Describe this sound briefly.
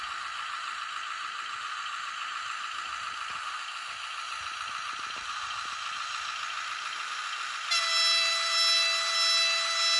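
Sound decoder of a Brawa N-scale Gravita diesel locomotive model playing a steady diesel engine running, thin and without bass through the model's tiny speaker.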